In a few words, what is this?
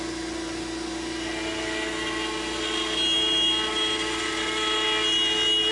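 CNC router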